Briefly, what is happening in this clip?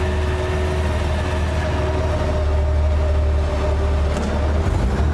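Honda Gold Wing GL1800's flat-six engine idling steadily.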